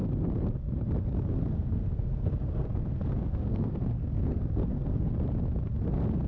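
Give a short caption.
Wind rushing and buffeting against the microphone of a BMW R 1200 GS motorcycle cruising at about 60 mph in sixth gear, with the bike's running noise underneath. The rush is steady and heavy in the low end.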